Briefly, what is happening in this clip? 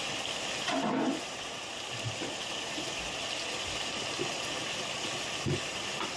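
Mutton and sautéed onions sizzling in oil in a cooking pot, a steady hiss.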